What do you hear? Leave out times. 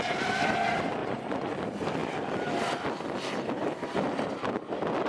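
Drift car engines held high in the revs as the cars slide through a corner in tandem.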